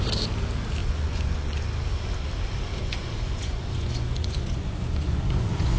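Cat chewing and licking rice close to the microphone, a few faint wet clicks, over a low steady rumble.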